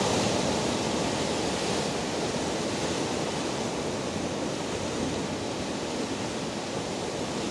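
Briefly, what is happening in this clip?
Rough sea waves breaking over and washing around shore rocks.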